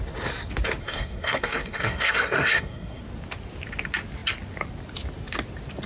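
A Siberian cat crunching dry treats, faint: a quick run of crunches in the first half, then scattered single crunches.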